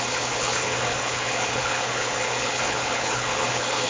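CNC milling machine spindle running steadily at top speed while a 20-degree engraving tool cuts shallow lettering into an aluminium plate: a constant motor hum and whine under an even hiss.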